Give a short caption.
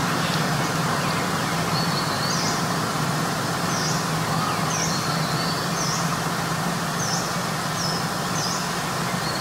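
Outdoor ambience: a steady hiss and low hum, with small birds giving short, high chirps again and again throughout.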